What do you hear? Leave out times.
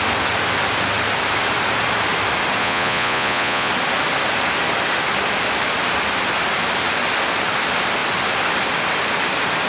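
Heavy rain pouring down steadily on wet grass and muddy ground, a dense even hiss, with a stream of runoff water falling into the grass.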